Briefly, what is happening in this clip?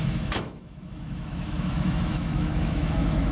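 A 350 GM crate V8 in a pro street pickup idling steadily.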